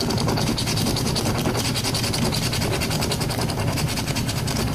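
A coin scratching the coating off a scratch-off lottery ticket in rapid, short back-and-forth strokes.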